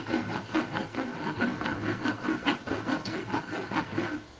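Metal spoon scraping and pressing wet beetroot pulp against a stainless-steel mesh sieve in quick repeated strokes, about four a second, forcing the juice through and holding back the fibre. The scraping stops near the end.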